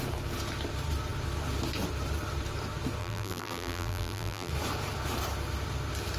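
Plastic scoop scraping and sifting through granular clumping cat litter, with granules rattling and a louder scrape about three and a half seconds in. A steady low hum runs underneath.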